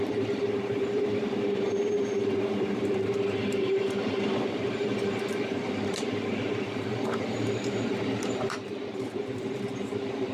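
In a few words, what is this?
hum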